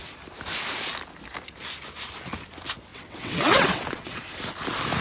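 Tent door zipper being pulled in several short rasping strokes, the loudest about three and a half seconds in.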